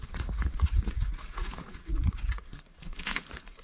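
Dry twigs and brushwood crackling and snapping as they are handled and broken: a quick, irregular run of small cracks. A brief animal call sounds about two seconds in.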